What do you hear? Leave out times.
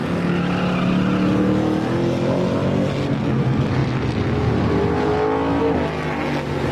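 Street stock race cars running laps on a paved oval, several engines overlapping, their pitch rising and falling again and again as they accelerate and lift.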